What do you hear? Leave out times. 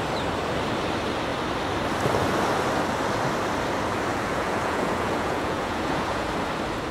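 Gentle ocean waves washing onto a shallow sand and rock shore.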